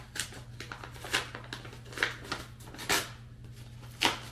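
Paper envelope being opened and handled: a string of short, crisp rustles and crinkles, about one a second, the loudest near the end.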